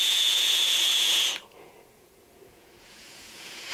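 Air hissing through the airflow of a Wotofo Flux sub-ohm mesh-coil vape as a long drag is pulled, with a steady whistle-like tone over the hiss. The airflow is a little loud but not very turbulent. It stops suddenly about one and a half seconds in, and a faint exhale starts just before the end.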